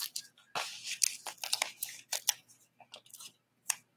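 Foam adhesive dimensionals being peeled off their backing sheet and pressed onto the back of a paper card panel: a run of short, irregular crackling and peeling noises.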